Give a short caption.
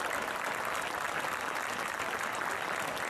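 Stadium crowd applauding steadily, a dense wash of clapping with scattered voices.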